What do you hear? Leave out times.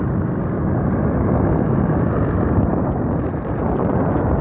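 Dense running noise of vehicles at road speed: a Massey Ferguson 240 tractor's diesel engine running flat out alongside, mixed with heavy wind and engine rumble from the moving vehicle that carries the microphone.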